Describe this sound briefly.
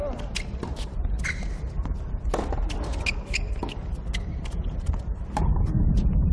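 Tennis balls struck by rackets and bouncing on a hard court during rallies, heard as sharp, irregular pocks.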